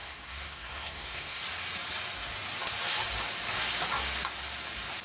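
Glass noodles cooking in seasoned water in a hot wok, hissing and sizzling, with a wooden spatula stirring and scraping through them. The hiss grows louder around the middle.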